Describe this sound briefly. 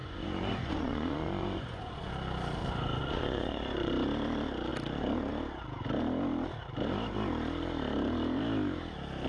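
KTM 250 EXC-F single-cylinder four-stroke enduro bike with an Akrapovic exhaust, ridden hard on a tight woodland trail.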